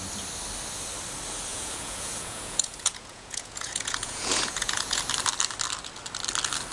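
Chalk scratching and tapping on asphalt as letters are drawn: a few sharp clicks about two seconds in, then a dense run of scratchy strokes. Under it all is a steady hiss.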